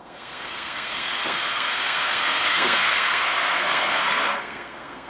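Kitson & Co 0-6-0 tank steam locomotive letting out a loud, steady hiss of escaping steam. The hiss builds up over about a second, holds, then cuts off sharply near the end.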